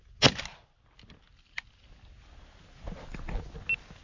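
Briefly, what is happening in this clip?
Footsteps and brushing through field cover.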